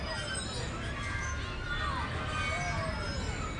Plaza Simon Bolivar, Valparaíso, Chile - playground swings
Plaza Simon Bolivar, Valparaíso, Chile, on a Saturday spring evening, kids enjoying the squeaking swings on this square, which is surrounded by heavy traffic.
(SD702, DPA4060)
Región de Valparaíso, Chile